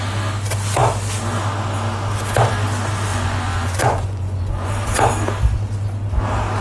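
Crinkle-cut chopper's wavy steel blade pressed down through jicama onto a plastic cutting board: four sharp chops about a second and a half apart, then a couple of lighter knocks, over a steady low hum.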